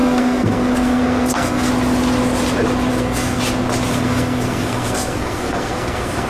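Folding hand cart loaded with a whole bluefin tuna rolling across a tiled floor: small casters running with scattered light clicks and a sharper knock about one and a half seconds in. A steady low hum runs underneath and drops lower near the end.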